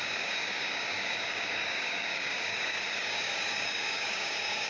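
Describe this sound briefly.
F-35B Lightning II jet engine running steadily at idle: a loud, even high-pitched whine over a rush of noise.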